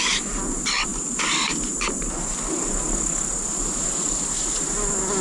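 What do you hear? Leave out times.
An insect trilling in one steady, high-pitched note.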